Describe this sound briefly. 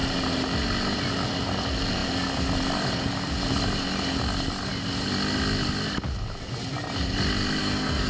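ATV engine running hard at speed over a gravel track.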